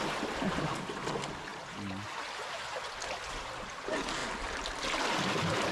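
Water splashing and rushing, louder about four and a half seconds in.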